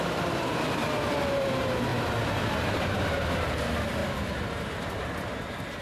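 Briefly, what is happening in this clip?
300 kW Generac standby diesel generator set running at steady speed.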